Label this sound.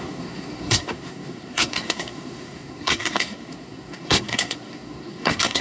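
knocking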